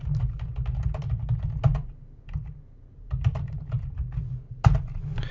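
Typing on a computer keyboard: a quick run of key clicks, a pause of about a second midway, then more keystrokes with one sharper click near the end.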